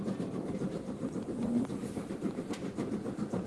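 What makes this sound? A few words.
steam train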